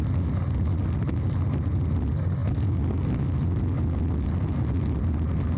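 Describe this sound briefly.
Longboard wheels rolling fast over asphalt, picked up by a camera mounted low on the board: a loud, steady, deep rumble that never lets up.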